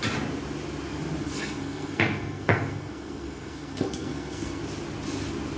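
Two sharp knocks about half a second apart, with a few lighter ones, from a wooden board being handled during floor tiling, over a steady low hum.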